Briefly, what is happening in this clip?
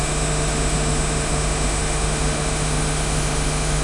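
Steady electrical mains hum, a buzzing drone of many evenly spaced overtones at an unchanging level.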